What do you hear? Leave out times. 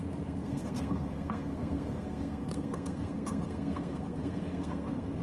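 Knife slicing through grilled chicken onto a plastic cutting board: scattered light taps and scrapes, over a steady low hum.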